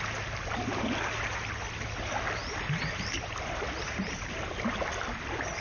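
Small waves lapping on a sandy shoreline, a faint steady wash of water. From about halfway through, short high chirps come every half second or so.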